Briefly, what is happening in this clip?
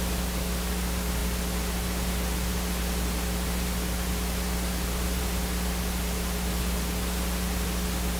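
Steady static hiss with a low electrical hum beneath it, unchanging throughout.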